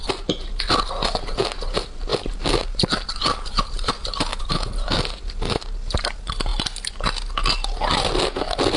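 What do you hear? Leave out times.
Hard frozen ice being bitten and chewed close to a clip-on microphone: a dense, continuous run of crisp crunches and crackles as the pieces break up between the teeth.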